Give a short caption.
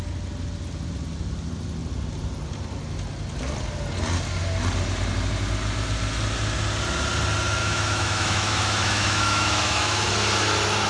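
Several military vehicles driving past one after another at low speed on grass, their engines running with a low hum that swells and fades as each goes by.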